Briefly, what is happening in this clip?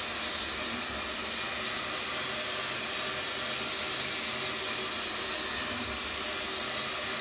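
Automatic PCB V-cut depaneling machine running, its circular-blade spindle motor and dust extraction giving a steady high hiss. Several stretches of rapid pulsing come as the blade cuts through the circuit-board panel.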